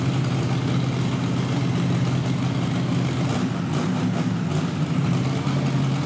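Monster truck engine idling steadily and loudly.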